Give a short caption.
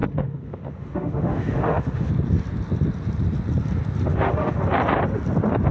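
Wind buffeting the microphone of a phone carried on a moving bicycle: a loud, gusty rumble that rises and falls, with brief indistinct voices breaking through now and then.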